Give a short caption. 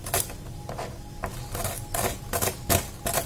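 A kitchen knife slicing shallots on a plastic cutting board.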